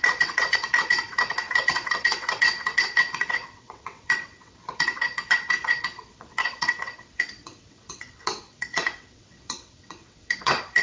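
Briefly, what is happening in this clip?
A spoon stirring dry yeast into warm water in a small glass, clinking rapidly against the glass and setting it ringing.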